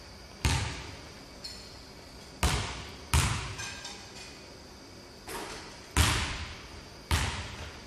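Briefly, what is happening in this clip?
A basketball bouncing on a hardwood gym floor: single bounces and short runs of dribbles at an uneven pace, each thud ringing out in the hall's echo.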